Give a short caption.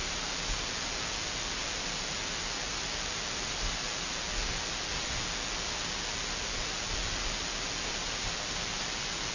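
Steady hiss of recording noise, brightest in the high range.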